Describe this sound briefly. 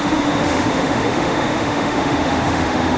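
Diesel truck engine idling: a steady drone with a constant hum.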